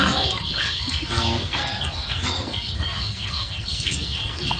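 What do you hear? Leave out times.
Chickens clucking.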